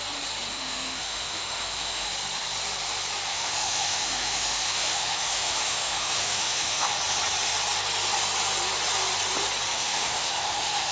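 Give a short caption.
Automatic bottle-cap assembly machine running.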